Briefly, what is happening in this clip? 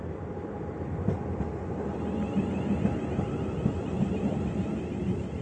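Trains moving through a station on the rails: a passing train rumbles and rattles over the track.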